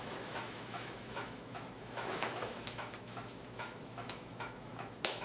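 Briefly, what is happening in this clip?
Snap fasteners being pressed closed along the edge of a USGI Modular Sleep System, joining the intermediate cold weather bag to the patrol bag, with steady rustling of the bags' fabric.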